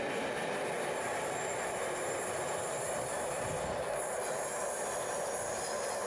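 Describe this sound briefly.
Train of passenger coaches rolling past at speed.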